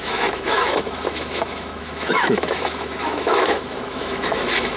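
Irregular rustling and crunching of footsteps in snow and winter clothing, with a louder short sound about two seconds in.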